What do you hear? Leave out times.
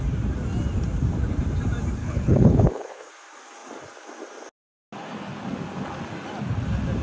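Indistinct voices over a loud, uneven low rumble, broken by three short drops to silence.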